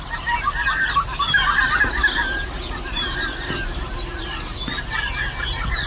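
A flock of wild geese calling: many faint, overlapping honks throughout.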